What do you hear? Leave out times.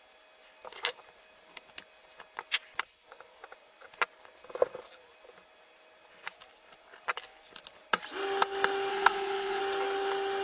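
Scattered light clicks and taps of hands handling wiring, parts and small hand tools inside an open tube tester chassis on the bench.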